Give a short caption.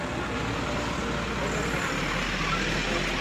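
Engine of an ambulance utility vehicle running as it drives slowly past, over the chatter of a crowd.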